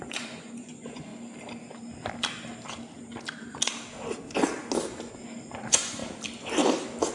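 Mouth sounds of someone eating pangas fish curry: irregular wet smacks, chews and clicks, more frequent and louder in the second half, over a steady low hum.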